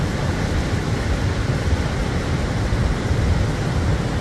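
Large waterfall plunging into a pool: a loud, steady rush of falling water.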